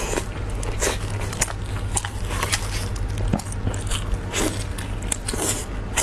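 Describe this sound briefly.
Close-miked eating sounds of biting, tearing and chewing fatty braised meat off the bone: a dense run of wet clicks and smacks with a few louder tearing bites, over a steady low hum.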